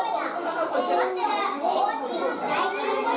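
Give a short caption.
Continuous overlapping chatter of many people, children's voices among them, with no single voice standing out.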